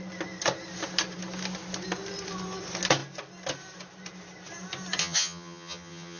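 Plastic latches of an HP all-in-one inkjet printer's outer housing clicking and snapping, a dozen or so sharp clicks at irregular intervals, as the casing is pried loose and lifted off. A steady low hum runs underneath.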